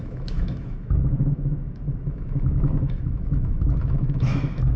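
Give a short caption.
Hand tools working on a kayak pedal drive's crank: a wrench turning a pedal-arm puller tool, with short clicks, a scrape and several low handling thumps.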